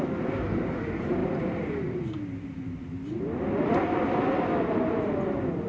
Wind in doorway
I used my ipad (gen 6) to record these eerie sounds at the front doorway. You may hear a clock in the background. Enjoy!
Wind, Weather, Windy